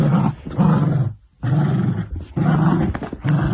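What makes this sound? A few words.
dog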